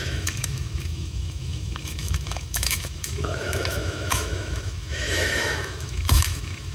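Foil trading-card pack being picked at and torn open by hand: faint crinkling and tearing with scattered small clicks, the sharpest about six seconds in.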